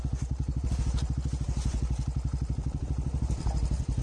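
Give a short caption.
Royal Enfield motorcycle engine running at a steady, even thump while being ridden.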